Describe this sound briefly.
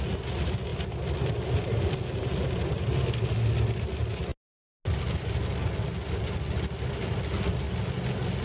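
Inside the cabin of a Ford Mondeo Mk3 with the 2.2 TDCi four-cylinder diesel, cruising at motorway speed around 2,000 rpm. A steady engine drone runs under a hiss of tyres on a wet road.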